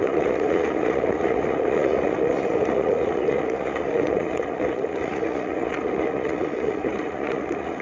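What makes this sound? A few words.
bicycle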